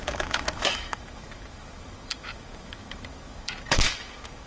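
A snapper (Pop-It) fixed to a Nerf dart goes off with one sharp crack about four seconds in, echoing briefly as it fades. Several lighter clicks and taps come before it.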